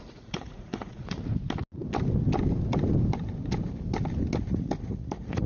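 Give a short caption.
Wooden pestle pounding red chillies and garlic in a mortar.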